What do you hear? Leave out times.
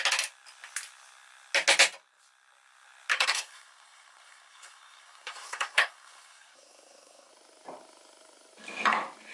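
Hammer striking a wood chisel to chop a notch in a softwood block.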